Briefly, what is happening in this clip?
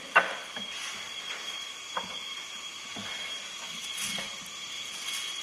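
Pneumatic coil nailer firing nails into the wooden boards of a hive box. Each shot is sharp with a short fading tail.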